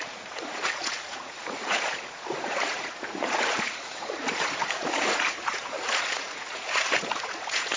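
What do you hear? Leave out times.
Shallow stream babbling over rocks and stones: a steady rush of running water with constant small splashes that rise and fall from moment to moment.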